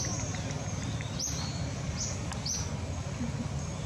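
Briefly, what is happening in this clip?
Outdoor ambience.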